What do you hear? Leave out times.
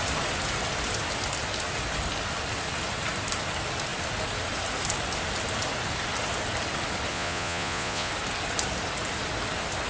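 Steady rain falling, an even hiss with scattered sharper drops.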